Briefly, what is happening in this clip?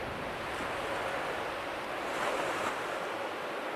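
Sea surf washing on the shore with gusty wind.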